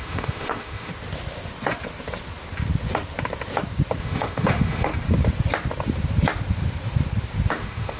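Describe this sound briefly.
Kitchen knife cutting a cauliflower into florets on a wooden board.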